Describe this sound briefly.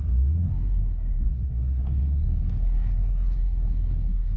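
Jeep Wrangler JK's engine running at low speed as it crawls along a rough trail, heard from inside the cab.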